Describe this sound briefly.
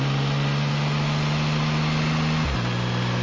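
Triumph Trident 660's three-cylinder engine pulling under acceleration, heard from the rider's seat.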